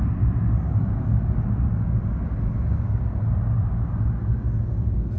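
McDonnell Douglas MD-88's Pratt & Whitney JT8D jet engines rumbling at climb power as the airliner climbs away, the sound slowly fading near the end.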